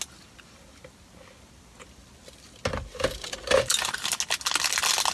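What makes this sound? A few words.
plastic wrapper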